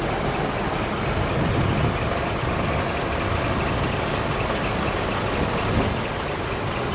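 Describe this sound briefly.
Scania R380 truck's six-cylinder diesel engine idling steadily.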